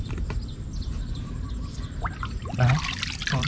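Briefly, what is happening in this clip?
Water splashing and trickling in irregular bursts, as if being scooped or poured.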